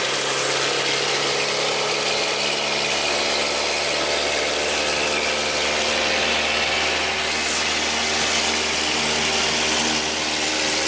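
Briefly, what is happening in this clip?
A single-engine light propeller plane's engine and propeller, heard from inside the cabin.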